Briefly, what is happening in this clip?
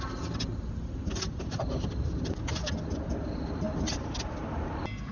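Flexible aluminium foil duct being handled and fitted into place: scattered crinkles and clicks.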